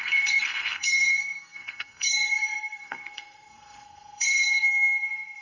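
A small bell struck four times, each stroke ringing out and fading, with a steady ringing tone carrying on between strokes.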